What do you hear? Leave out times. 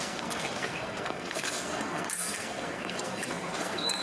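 Sabre fencing action in a large hall: quick footwork squeaking and slapping on the piste with sharp clicks of blades.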